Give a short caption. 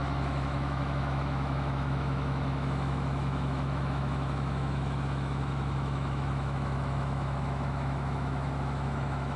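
Heavy diesel engine running steadily at one constant speed, a deep even drone.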